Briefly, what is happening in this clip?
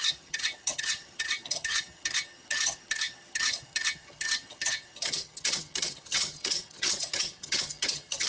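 3D-printed PLA grasshopper-escapement pendulum clock ticking at a steady, even rate as the grasshopper pallets catch the escape-wheel teeth.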